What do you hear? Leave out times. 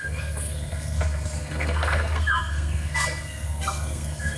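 Small birds chirping and calling.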